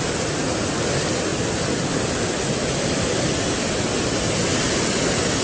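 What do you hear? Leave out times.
Floodwater rushing in a muddy torrent, a steady loud noise of churning water.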